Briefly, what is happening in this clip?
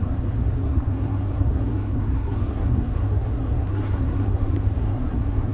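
Steady low hum of background machine or room noise, unchanging throughout, with no other distinct sound standing out.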